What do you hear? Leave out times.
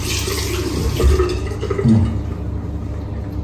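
Water running from a bathroom sink faucet into a ceramic basin, splashing unevenly as a small washcloth is wetted under the stream.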